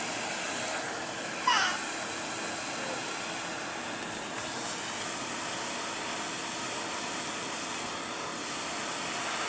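Vacuum cleaner running with its hose wand open, giving a steady rushing hiss of air. About one and a half seconds in there is one short, high rising squeak.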